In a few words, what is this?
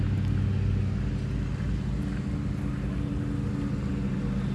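engine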